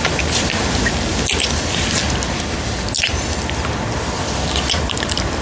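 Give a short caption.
Scattered small clicks and knocks of objects being handled, a few of them sharp.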